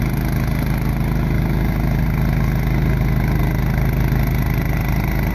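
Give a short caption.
Case Ingersoll garden tractor engine running steadily while powering a front-mounted snow blower.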